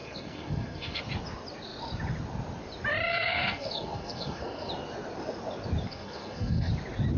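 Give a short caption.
Wild birds chirping and calling.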